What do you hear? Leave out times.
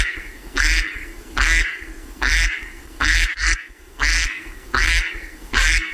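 Duck quacking.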